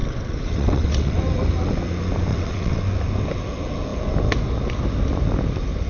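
Wind rumbling on the microphone of a bike-mounted camera, with tyre and road noise from a road bicycle rolling over asphalt and a couple of sharp ticks.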